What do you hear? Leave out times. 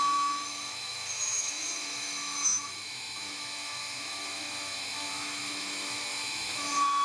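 CNC milling machine cutting a metal part with an end mill, its spindle driven by a three-phase motor on a variable-frequency drive through a toothed timing belt.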